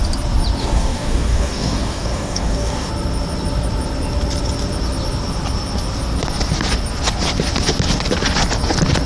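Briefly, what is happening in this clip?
Zipper on a mesh pop-up butterfly enclosure being drawn open, with rustling of the netting.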